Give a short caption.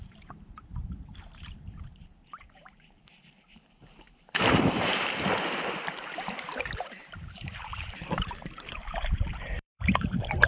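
Lagoon water sloshing and lapping around a camera held at the surface, with low wind rumble on the microphone.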